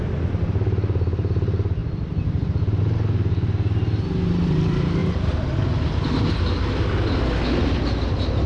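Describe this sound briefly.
Motorcycle engine running steadily while being ridden, its pitch rising and falling a little with the throttle.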